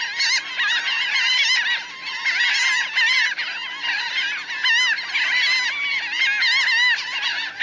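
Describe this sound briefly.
Large flock of laughing gulls calling close by: a dense, continuous chorus of many overlapping calls.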